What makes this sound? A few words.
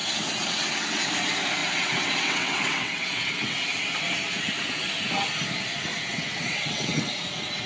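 steam locomotive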